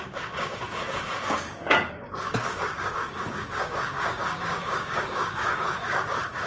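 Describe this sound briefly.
Stone roller (nora) rubbed back and forth over a flat stone grinding slab (shil), crushing dry-roasted whole spices.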